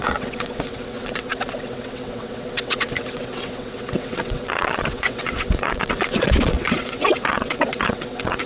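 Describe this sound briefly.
Hand bricklaying on a brick stove: irregular knocks and taps of bricks being set and tapped into place.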